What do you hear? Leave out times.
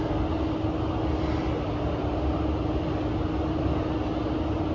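Passenger cabin of a Kawasaki–CRRC Qingdao Sifang CT251 metro train running between stations: a steady rumble of wheels on rail with a constant low hum.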